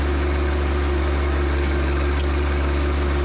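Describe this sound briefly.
John Deere 1025R compact tractor's three-cylinder diesel engine running loud and steady at a constant speed.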